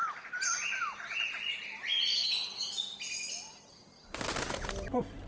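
Several forest birds chirping and whistling in short rising and falling notes, for about four seconds. Then a brief burst of noise and a few short calls near the end.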